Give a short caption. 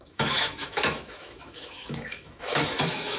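Sounds of people eating from metal plates: a spoon scraping and clinking against a plate along with mouth noises, in several short bursts.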